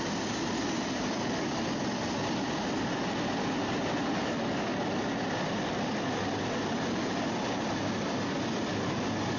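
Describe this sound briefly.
Tohoku Shinkansen E2 series bullet train pulling slowly into the platform, making a steady running noise.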